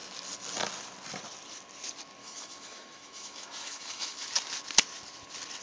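Plastic packaging and bubble wrap crinkling and crackling in a string of small irregular ticks as it is handled, with one sharper click about four and a half seconds in.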